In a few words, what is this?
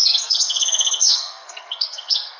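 songbird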